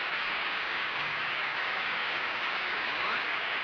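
Studio audience applauding, a steady even clatter of clapping from a theatre crowd.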